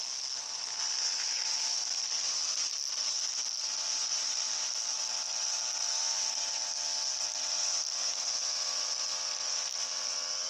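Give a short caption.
Brush cutter engine running at a steady high speed as it cuts grass, a loud buzzing whine whose pitch wavers a little now and then.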